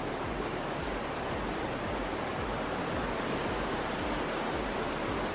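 Waterfall in very heavy flow: a loud, steady rush of falling water, the flow swollen by what is probably high rainfall.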